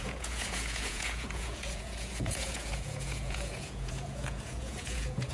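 Paper cut-outs and paper packets being handled and shuffled by hand: faint rustles with many light taps and clicks, one a little louder about two seconds in.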